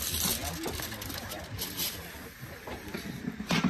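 A single sharp clunk near the end as the lid of a Weber barbecue is shut over a foil tray; before it, only faint background with low voices.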